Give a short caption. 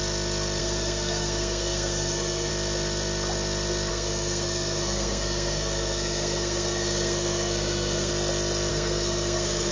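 Aquarium filter pump running with a steady hum and a soft wash of circulating water, with a few faint ticks.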